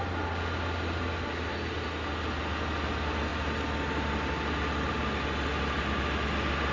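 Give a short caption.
Diesel tractor engines running in a steady low drone that grows louder as the lit-up tractors approach.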